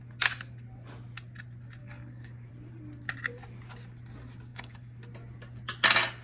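Sharp plastic clicks and scrapes as a small screwdriver pries the locking pin out of the back of a First Alert FG250A smoke alarm. The loudest is a longer snap about five and a half seconds in, over a steady low hum.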